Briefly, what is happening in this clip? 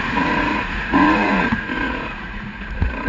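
Kawasaki KX125 two-stroke single-cylinder motocross engine revving hard and easing off again and again while being ridden.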